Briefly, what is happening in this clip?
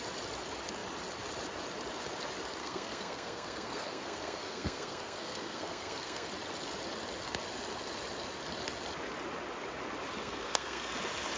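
Shallow stream babbling steadily, with a few faint clicks and taps of handling scattered through it.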